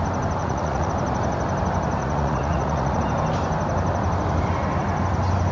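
Backyard ambience: an insect chirping in a fast, even, high-pitched pulse over a steady low hum and background noise.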